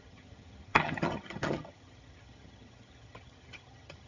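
Hand tools clattering on a wooden workbench: a quick cluster of sharp knocks about a second in, lasting under a second, as one screwdriver is set down and another picked up. A few faint light ticks follow.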